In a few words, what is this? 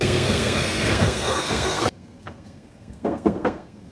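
power tool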